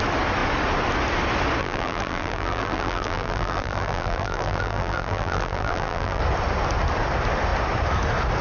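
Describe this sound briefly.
A bird calling in several runs of quick repeated notes over a steady forest background, with small sharp crackles from the wood fire in the twig stove.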